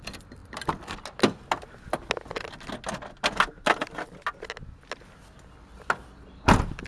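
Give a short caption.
Handling noise from a camera being carried and rubbed against clothing: rustling and irregular clicks and knocks.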